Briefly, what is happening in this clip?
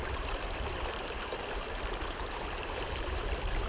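The Madison River rushing steadily over a shallow gravel riffle.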